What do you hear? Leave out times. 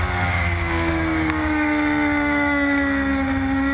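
Motorcycle engine heard from on the bike during a track lap.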